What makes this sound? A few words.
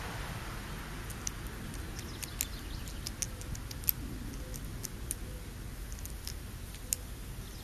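crow pecking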